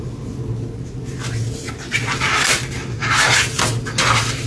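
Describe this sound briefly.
Paper and clear plastic packaging being handled: irregular rustling and crinkling.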